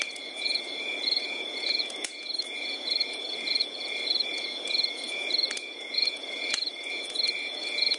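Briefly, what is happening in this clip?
Insects chirping, cricket-like: a steady high trill with chirps repeating in a regular rhythm, over an even lower hiss.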